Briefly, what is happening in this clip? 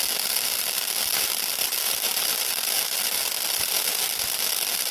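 Red Apple P3104 Fire Fighter ground fountain firework burning: a steady hiss of spraying sparks, with dense fine crackling running through it.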